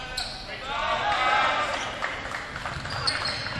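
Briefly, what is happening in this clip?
Basketball game sounds in a large gym: the ball bouncing on the hardwood floor, with scattered voices from players and the crowd.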